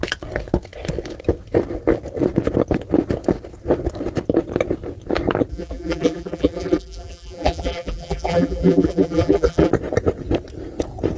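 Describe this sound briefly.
Close-miked biting and chewing of dry Turkestan clay coated in wet clay paste: dense, irregular crunching clicks with a couple of short pauses.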